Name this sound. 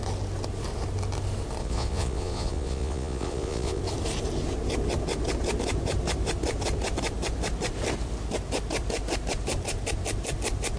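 scouring pad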